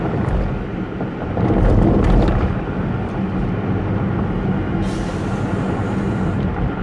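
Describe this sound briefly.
Steady engine and tyre noise of a car driving past a column of heavy military trucks and armoured vehicles, heard from inside the car.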